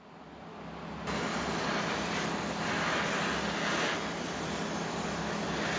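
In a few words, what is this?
torch flame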